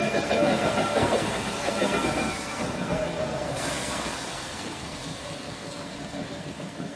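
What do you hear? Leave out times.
Vintage electric tram passing close by on wet track.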